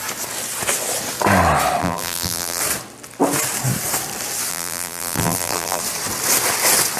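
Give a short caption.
Plastic wrap rustling and crinkling against a styrofoam packing insert as a boxed computer monitor is handled and lifted from its foam.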